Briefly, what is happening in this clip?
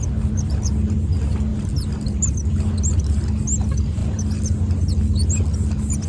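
Kayak under way on calm water with a steady low hum from its drive, and many short, high chirps scattered throughout.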